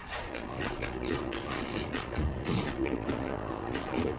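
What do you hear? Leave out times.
Close-up mouth sounds of eating noodle salad with chopsticks: chewing with frequent wet clicks and lip smacks.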